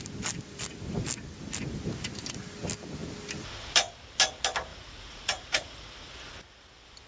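Socket ratchet clicking in quick runs as lock nuts on a steel chain tensioner are tightened down, followed about three and a half seconds in by a few separate, louder metallic clinks of hand tools being handled.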